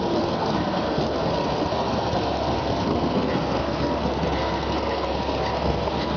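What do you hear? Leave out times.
John Deere 4400 combine running steadily and loudly while its unloading auger pours grain into a truck bed.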